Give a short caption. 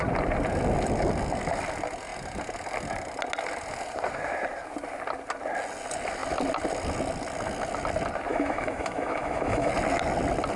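Mountain bike riding fast down a dirt singletrack: tyres rolling over dirt with many sharp clacks and rattles from the bike.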